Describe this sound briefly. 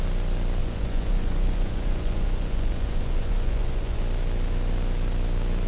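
Steady hiss with a low mains hum and its overtones.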